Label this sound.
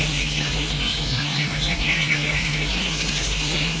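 bird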